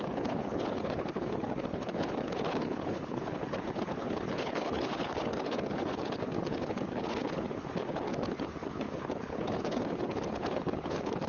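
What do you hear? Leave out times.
Wind buffeting the camera microphone in an open mountain pass, a steady rushing with small gusts.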